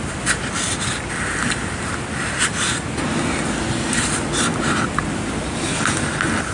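Metal spoon scraping the inside of a paper ice cream cup, gathering the last of the ice cream, with a few short clicks of the spoon against the cup; the loudest two come near the end.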